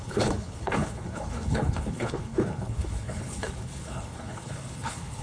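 Wooden spoon stirring and scraping thick curry seasoning in a metal pot, with irregular knocks and scrapes of the spoon against the pot.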